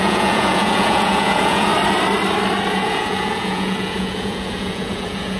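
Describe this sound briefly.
A miniature steam road vehicle running close past with a steady hum.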